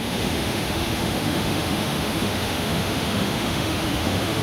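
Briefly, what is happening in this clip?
Steady rush of waterfalls and cascading stream water.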